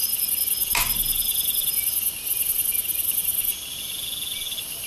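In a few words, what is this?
cricket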